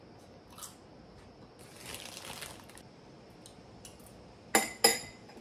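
Eating at a table: a short crunchy chewing noise about two seconds in, then near the end two sharp clinks of a metal spoon against a ceramic bowl, each with a brief ring.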